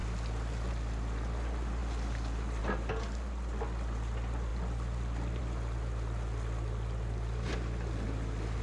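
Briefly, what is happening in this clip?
Excavator's diesel engine running steadily, with a few sharp knocks over it.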